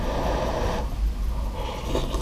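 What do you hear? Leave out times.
A person slurping instant ramen noodles off chopsticks: three hissy slurps.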